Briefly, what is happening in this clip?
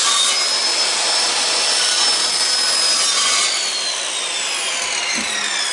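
Skilsaw circular saw with a 7-1/4-inch 24-tooth carbide-tipped blade spinning up and cutting through a wooden board, with a steady high whine over the cutting noise.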